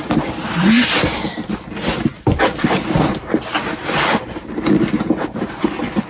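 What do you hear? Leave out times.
A faux-leather and canvas handbag rustling and crinkling as it is handled and shaped by hand, with scattered small clicks and knocks.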